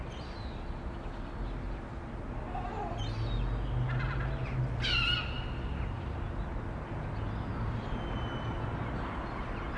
Soundscapes > Nature
Street. Morning. Birds. Cars. Ambient
Ambient, Birds, Cars, Morning, Street